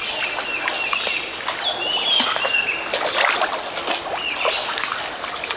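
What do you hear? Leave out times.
River water splashing and trickling as dogs wade and swim.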